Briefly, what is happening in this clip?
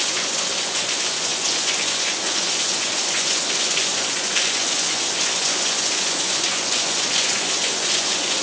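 Heavy rain pouring down, with rainwater spilling in a steady stream over clogged gutters.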